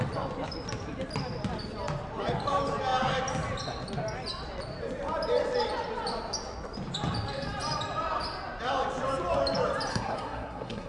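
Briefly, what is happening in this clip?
Basketball game sounds in a gym: a ball dribbled on the hardwood court, with indistinct voices of players and spectators calling out.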